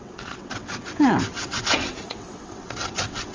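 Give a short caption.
Serrated knife sawing back and forth through a raw onion onto a wooden cutting board.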